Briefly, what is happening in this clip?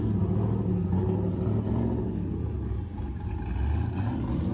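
A car engine running under way, its note rising and falling as it is driven.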